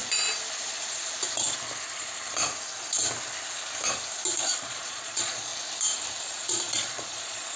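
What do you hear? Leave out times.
Eggplant, onion and green peppers frying in oil in a stainless steel pot, a steady sizzle.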